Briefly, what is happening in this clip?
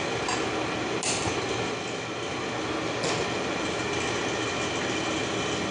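Steady hiss of vegetables cooking in a pot on the stove, with a few sharp clinks of a utensil against the pot.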